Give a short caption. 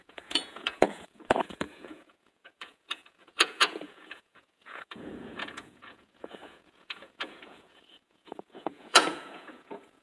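Metal deck hardware under a riding mower being handled: an irregular run of clicks, clinks and knocks with rustling in between, and one sharp knock.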